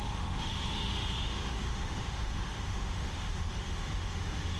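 Steady low engine rumble and road noise from inside a moving auto-rickshaw in city traffic.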